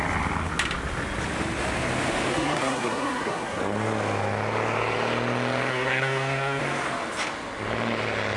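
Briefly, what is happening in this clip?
Engine of a converted Blue Bird school bus, a Guatemalan 'chicken bus', driving under load.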